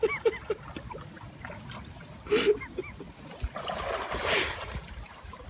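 Fast-flowing river water running and splashing around a swimming Jack Russell terrier. There is a brief louder sound about two and a half seconds in, and a longer stretch of hissing water noise around the four-second mark.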